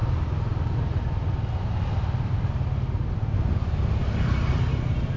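A steady low rumble with no distinct events, like traffic or wind noise on an outdoor recording.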